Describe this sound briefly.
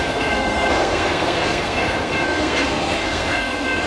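A long string of autorack freight cars rolls past at speed with steady wheel-on-rail clatter.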